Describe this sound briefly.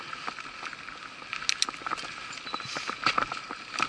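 Mountain bike riding fast along a dirt forest trail. The tyres run on the dirt, and the bike rattles and knocks over bumps and roots.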